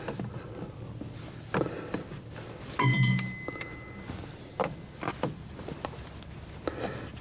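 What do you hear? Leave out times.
A metal filter wrench clinking and knocking against the tractor's hydraulic filter as it is worked loose.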